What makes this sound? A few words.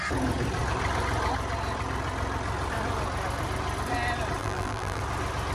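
tractor engine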